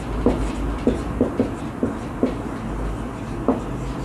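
Marker pen writing on a whiteboard: a quick, irregular series of short taps and strokes as words are written out.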